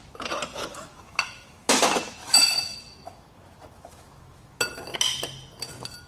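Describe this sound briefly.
Heavy steel bearing-puller cups, collars and adapters clinking and clanking against each other and a steel workbench, in many separate sharp knocks, each with a brief metallic ring, as the puller is fitted over a differential pinion gear to pull its bearing.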